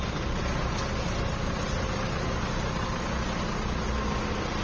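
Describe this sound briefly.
An ambulance van's engine running steadily at idle, a low rumble throughout.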